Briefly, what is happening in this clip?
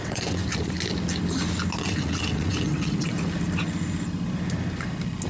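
Young raccoons chewing and crunching food taken from a hand.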